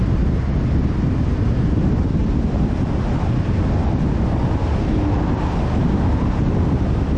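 Wind buffeting the microphone of a camera mounted on the bonnet of a moving car, mixed with road noise: a loud, steady rushing with no let-up.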